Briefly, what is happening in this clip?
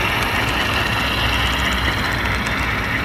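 Model Alco C630 diesel locomotive running on track. Its DCC sound decoder plays diesel engine sound through the small onboard speaker, mixed with a steady whir from the motor, drive and wheels.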